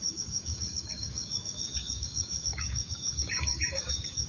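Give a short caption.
A chorus of insects chirring steadily in a continuous high-pitched pulsing trill, faint.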